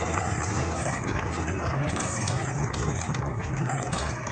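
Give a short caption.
Ginataang tulingan (bullet tuna stewed in coconut milk) boiling steadily in a large aluminium pot, a constant crackling bubble, as it finishes cooking.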